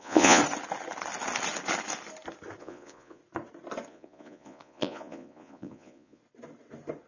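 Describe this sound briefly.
Sealed plastic bags of LEGO bricks crinkling and rattling as they are slid out of a cardboard box onto a table.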